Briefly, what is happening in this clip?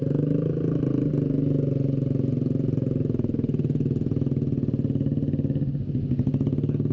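Yamaha Xabre's 155 cc single-cylinder engine running at low speed as the bike rolls slowly, its pitch rising and falling a little as the throttle is eased on and off.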